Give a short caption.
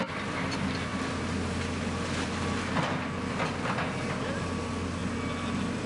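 Caterpillar excavator's diesel engine running.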